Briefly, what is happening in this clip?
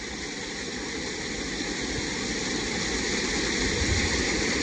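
Steady rush of flowing water, growing gradually louder.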